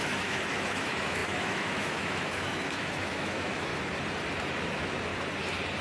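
A steady rushing hiss with a faint low hum underneath.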